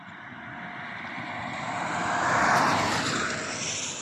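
A vehicle passing by on wet asphalt. Its tyre and engine noise swells to a peak about two and a half seconds in, then fades quickly.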